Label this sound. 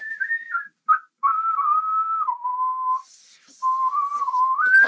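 whistling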